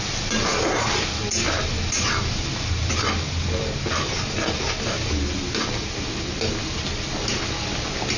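Slotted metal spatula stirring thick spinach purée in a metal kadai, its edge clicking and scraping against the pan at irregular intervals, about one click a second.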